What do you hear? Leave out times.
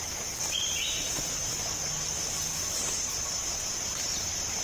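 Steady high-pitched drone of insects in forest.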